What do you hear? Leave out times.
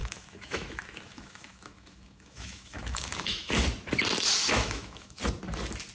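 Thick orange clay-mixed slime being kneaded, pressed and stretched by hand, giving off sticky squelches with irregular clicks and crackles in bursts.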